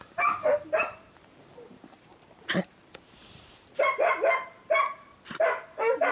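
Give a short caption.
A dog barking in quick runs of short barks.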